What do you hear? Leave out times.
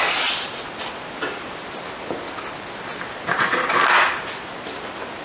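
Plywood stop block and its bolt handled and fitted into the aluminium T-track of a crosscut sled's fence: a scatter of faint clicks, taps and short scrapes.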